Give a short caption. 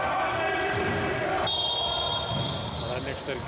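A basketball being dribbled on a hardwood gym court during play, with voices over it and the hall's echo.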